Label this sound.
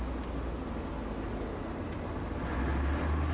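truck engine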